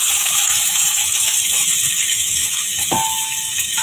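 Chopped onions frying in hot oil in a metal pot, just added: a steady high sizzle that slowly fades as the oil cools around them.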